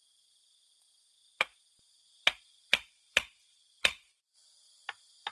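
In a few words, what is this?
chopping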